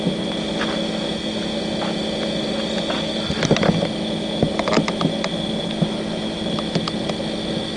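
Steady electrical hum over a faint hiss, with a few sharp clicks and knocks about three and a half seconds in and again around four and a half seconds in.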